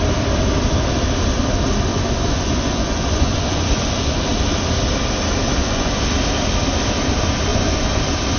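Hot air balloon's propane burner firing in one long blast: a loud, steady roar.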